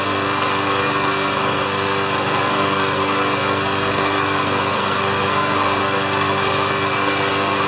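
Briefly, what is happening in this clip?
Single-cylinder four-stroke Briggs & Stratton Quantum engine on a Craftsman Platinum push mower running steadily at speed, almost running right after having been clogged with oil.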